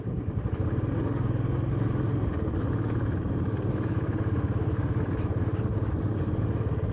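Royal Enfield Classic 350's single-cylinder engine running steadily under way, with an even, pulsing beat at a constant pitch.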